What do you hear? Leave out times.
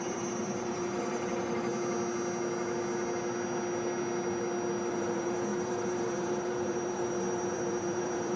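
Spindle of a 5-axis Legacy CNC router running steadily with a constant high whine as its V-bit carves a scroll into poplar.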